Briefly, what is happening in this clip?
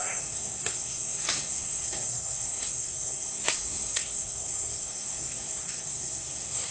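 Forest insects droning steadily in a high, even pitch.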